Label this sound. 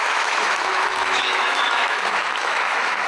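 applause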